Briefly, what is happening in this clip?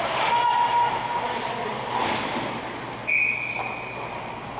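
Ice hockey play around the goal: skate blades scraping and carving the ice, with sticks and puck clacking. Several sharp knocks and a few short high squeals stand out over a steady low hum.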